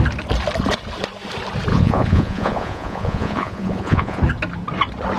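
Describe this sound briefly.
Water splashing irregularly as a large skate thrashes at the surface beside the boat, over a steady low hum and wind on the microphone.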